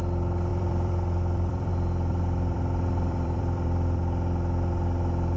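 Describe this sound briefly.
Single-engine light aircraft's piston engine and propeller running steadily at power, heard from inside the cabin, as the aeroplane climbs away from a practice forced landing. The drone holds an even pitch and level throughout.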